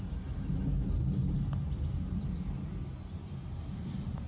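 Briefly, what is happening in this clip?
Outdoor ambience.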